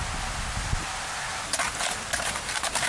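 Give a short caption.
Cauliflower pieces deep-frying in a large pan of oil, a steady sizzling hiss.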